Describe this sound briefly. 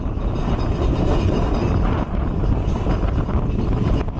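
Passenger train running at speed, heard from an open carriage window: a steady rumble of wheels on the rails with irregular clattering over the track.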